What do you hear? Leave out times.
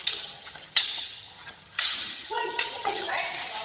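Blades clashing again and again in fast sword-and-machete sparring.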